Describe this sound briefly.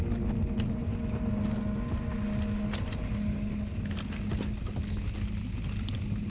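Electric mountain bike riding over a stony dirt track.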